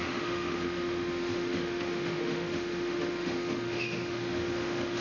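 Steady hum of workshop machinery, a constant low drone over a broad whir. A brief high squeak about three and a half seconds in.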